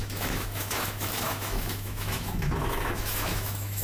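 Irregular rustling and knocking from objects being handled, loudest a little before three seconds in, over a steady low electrical hum.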